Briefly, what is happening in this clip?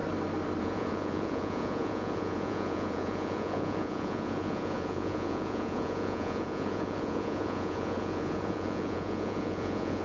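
Vehicle engine running steadily at low speed, heard from on board as the vehicle drives slowly along a road.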